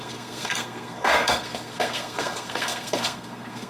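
Large metal spoon scraping and knocking against a glass mixing bowl while stirring a thick rice, cheese, sour-cream and egg filling. The strokes come irregularly, with one louder knock just over a second in.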